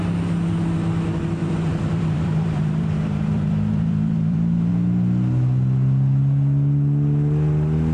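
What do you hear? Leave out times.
Heavy truck diesel engine running with a steady low drone.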